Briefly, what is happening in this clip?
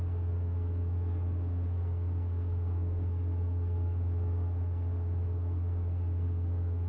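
Vehicle cabin drone from the inside while riding in traffic: a loud, steady low hum of engine and road noise that stays at one pitch, with a faint steady whine above it.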